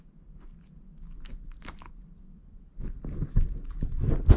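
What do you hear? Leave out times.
A mini goldendoodle biting and chewing on his toy.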